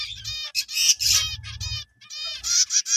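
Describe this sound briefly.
Many small cage birds chirping in quick, repeated high calls, with several low rumbles in between.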